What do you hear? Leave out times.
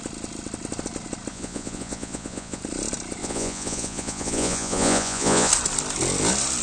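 Trials motorcycle engine running close to the camera.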